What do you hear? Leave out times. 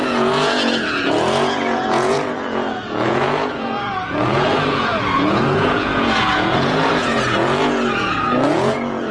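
Dodge Charger's V8 revving up and down again and again while the car spins donuts, its rear tires squealing and skidding on the pavement.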